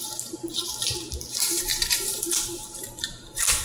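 Gloved hands handling oiled, coiled paratha dough on a silicone mat: plastic gloves rustling and short, sticky rubbing strokes as the coil is tucked and pressed flat, the loudest stroke near the end.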